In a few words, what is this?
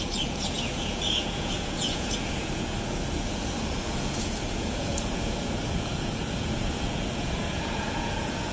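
jet engine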